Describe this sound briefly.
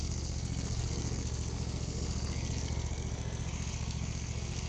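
A few clicks and knocks.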